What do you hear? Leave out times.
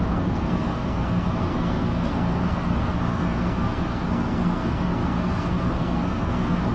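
Inside a Red Line subway car crawling along at slow speed under restricted running for switching problems: a steady rumble from the car under way, with a constant hum.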